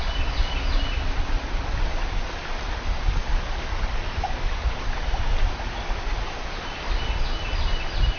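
River water flowing steadily over a shallow stream bed, with a strong low rumble under the hiss. Two brief sets of faint high chirps come about half a second in and again near the end.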